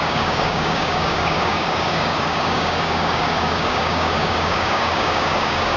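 Steady flight-deck noise of a Boeing 737-400 in the climb: an even rush of air with a low, steady hum beneath it.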